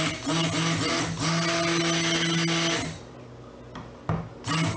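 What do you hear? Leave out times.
Stick blender running in a plastic bowl of cold-process soap batter.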